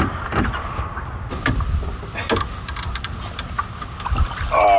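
Knocks and clatter of a landing net and a big blue catfish being hauled up over the side of an aluminum boat, over a low steady rumble of wind and water. A man's voice comes in near the end.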